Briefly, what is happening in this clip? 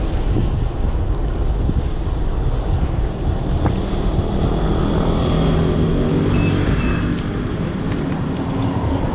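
Wind rushing over a bicycle-mounted action camera's microphone with tyre noise as the bike rolls along asphalt.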